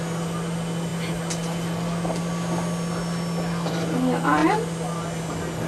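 A steady low hum, with one short wordless voice sound rising in pitch about four seconds in.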